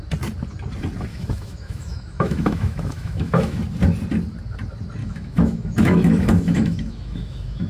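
A wheelbarrow being tipped and emptied: clumps of dark dirt slide out and patter onto the ground, with knocks from the barrow's tray. The clatter is loudest about five and a half seconds in.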